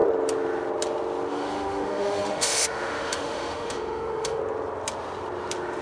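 Car engine running nearby: a low steady hum whose pitch drifts slightly. Faint sharp clicks come about twice a second, and a brief hiss comes about two and a half seconds in.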